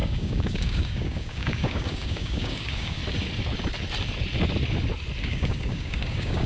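Wind buffeting a handlebar-mounted camera's microphone while a mountain bike rolls along a loose dirt trail. Underneath is a steady rumble of tyres on dirt and gravel, with scattered clicks and knocks from the bike over bumps.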